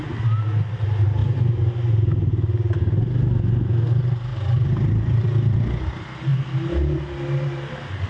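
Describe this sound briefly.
Motorcycle engine running steadily while riding along.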